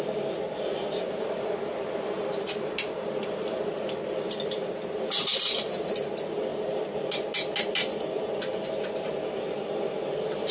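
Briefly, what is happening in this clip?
Hot steel bar clamped in a bench vise being twisted with blacksmith's tongs.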